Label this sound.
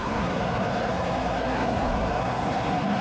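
race car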